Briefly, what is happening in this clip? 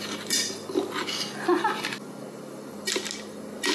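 Popcorn kernels popping in a stainless steel electric camping kettle (Joulle), in sharp irregular pops, while a stainless steel straw stirs the kernels and clinks against the pot. A low steady hum runs underneath.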